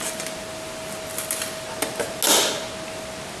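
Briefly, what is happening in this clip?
Karlik two-way (staircase) light switches clicking as they are toggled: about a dozen sharp single clicks at uneven intervals. The clicks switch a lamp on and off in a test of the two-way circuit.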